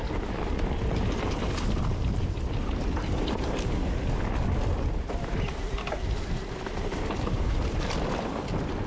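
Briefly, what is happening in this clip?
Wind buffeting the microphone over the rumble and rattle of a mountain bike rolling over a rough trail, with scattered knocks and clatters throughout.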